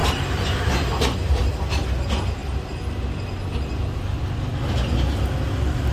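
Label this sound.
vehicle engine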